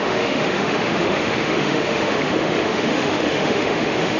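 Water gushing steadily out of an inlet channel and splashing down into a tiled filter bed at a water treatment plant: a constant loud rush.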